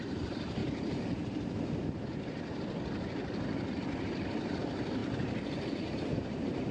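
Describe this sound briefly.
Passenger train hauled by Class 47 diesel locomotives running along the line, heard from an open coach window: a steady rumble of wheels on rail and rushing air, with a thin high whine that rises slowly in pitch.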